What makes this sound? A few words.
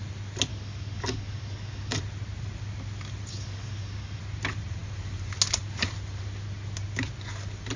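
slime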